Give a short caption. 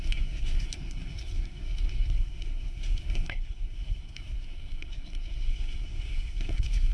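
Radon Slide Carbon enduro mountain bike descending a dirt forest singletrack: a steady low rumble of tyres and riding noise, with sharp clicks and rattles as the bike hits bumps.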